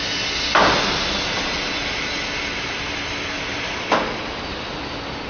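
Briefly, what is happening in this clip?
Gear-driven roll forming machine running steadily as sheet steel feeds through its roller stations.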